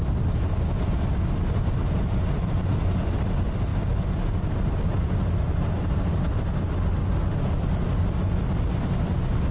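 Inside the cabin of a 1996 BMW 750iL (E38) at close to 240 km/h: its 5.4-litre V12 running at high revs under steady load, mixed with heavy wind and road noise, a loud, even low rumble.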